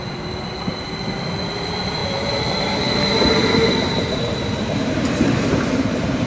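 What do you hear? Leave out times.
Stadler Flirt 3 electric multiple unit pulling out and passing close by. Its electric whine rises in pitch as it accelerates, and it grows loud as the cars go past.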